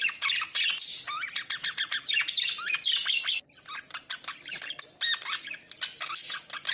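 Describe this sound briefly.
Budgerigars chattering continuously: a dense run of rapid chirps, squawks and clicks with only brief lulls.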